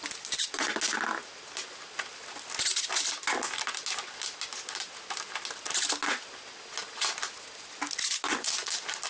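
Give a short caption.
Thin plywood pieces clicking and scraping against each other as they are handled and stacked onto a bolt, in irregular bursts of clatter with short pauses.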